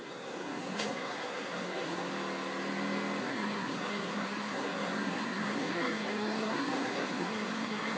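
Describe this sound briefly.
1979 Hoover U4082 commercial upright vacuum cleaner running on carpet.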